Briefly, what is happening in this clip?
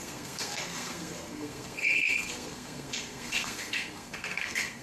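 Plastic baby-bottle parts, caps and bags clattering and rustling as they are handled and dropped on a tile floor: a string of small clicks and knocks.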